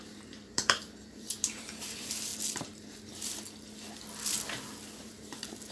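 Mealtime table sounds: chopsticks clicking and scraping against stainless steel bowls, with a few sharp clicks in the first three seconds, over a faint steady hum.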